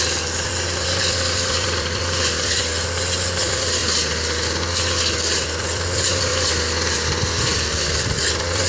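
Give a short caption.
Engine-driven brush cutter running at high speed, cutting grass, with a steady wavering engine note and frequent small ticks of cut material.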